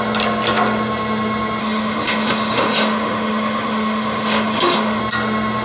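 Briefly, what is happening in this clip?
Small metal clicks and taps as a moped gear and its shaft are handled and set up in a shop press, over a steady low hum.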